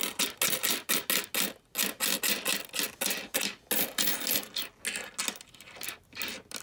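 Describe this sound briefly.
Nickels clicking against one another and the tabletop as they are slid off a row of coins one by one.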